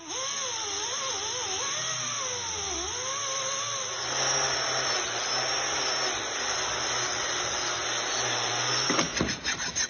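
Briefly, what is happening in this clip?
Angle grinder with a wire wheel scouring rust and old paint off a cast-iron vise part, its whine wavering as it is pressed into the metal.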